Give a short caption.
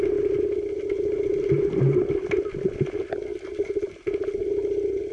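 Underwater recording: a steady droning hum that wavers slightly, with scattered knocks and thumps.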